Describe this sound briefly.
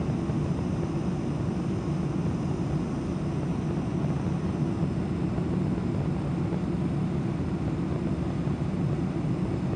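Cabin noise of a Boeing 747-400 climbing out just after takeoff, heard from a window seat behind the wing: the four jet engines at climb power and the rushing airflow make a steady, loud, deep rumble with no change in level.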